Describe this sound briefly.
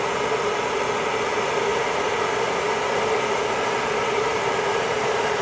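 Blow dryer running steadily, drying a miniature dachshund's coat.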